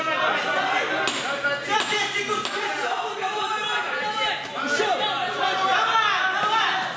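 Several voices shouting and talking over one another in a large echoing hall, the calls of spectators and corner people at a boxing bout. A few sharp smacks come through about one, one and a half and two and a half seconds in.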